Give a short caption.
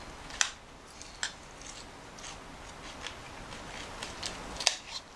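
Tableware clinking: a fork and ceramic dishes knocking together in a few sharp, separate clinks.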